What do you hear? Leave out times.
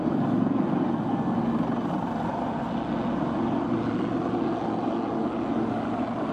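Two Westland Wildcat helicopters, each driven by twin T800 turboshaft engines, flying in close formation.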